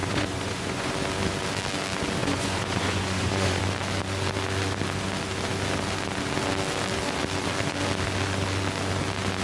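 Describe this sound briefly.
Steady hiss and crackle with a low hum: the surface noise of an old film soundtrack.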